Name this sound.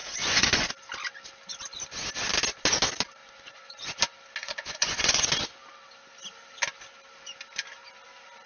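hacksaw, drill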